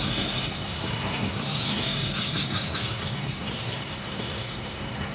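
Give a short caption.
Steady, faint, high-pitched insect chorus, like crickets, droning without a break.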